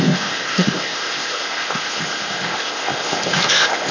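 Flowing river water rushing steadily, with a brief louder burst of sound about three and a half seconds in.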